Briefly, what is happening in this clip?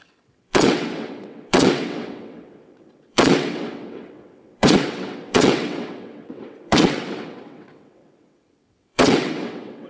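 Rifle shots on a firing range, about ten in all. They come singly and in quick pairs, each sharp crack trailing off in a long echo.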